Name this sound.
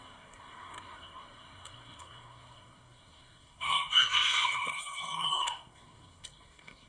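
rooster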